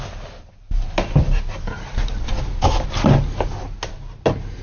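Handling noise as a flat-screen monitor is moved about by hand: a few light knocks and rubs, the loudest knock a little past the middle.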